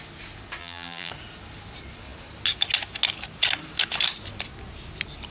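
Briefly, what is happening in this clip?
Metal clicks and scrapes of a Miranda Automex III's detachable prism viewfinder being fitted back into the camera body and latched: a couple of isolated clicks.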